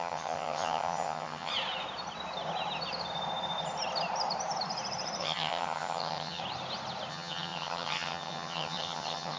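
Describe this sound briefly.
Wild birds singing and calling in a morning forest by a lake: many short chirps and trills repeating throughout, over a faint steady background hum.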